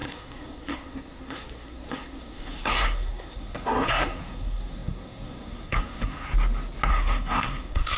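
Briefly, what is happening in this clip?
A wooden spoon scraping and tapping inside an earthenware ttukbaegi pot of cooked rice, in scattered short scrapes and clicks.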